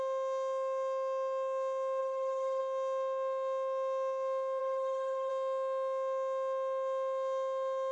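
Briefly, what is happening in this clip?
E.D. Bullard 3H27 outdoor warning siren sounding the steady Alert signal: one unbroken tone held at a level pitch, loud and rich in overtones.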